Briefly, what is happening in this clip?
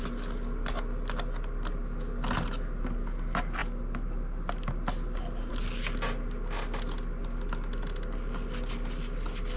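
Hex driver turning a screw into the plastic chassis of a 1/10 RC truck: many small irregular clicks and scrapes of metal tools on plastic, over a steady low hum.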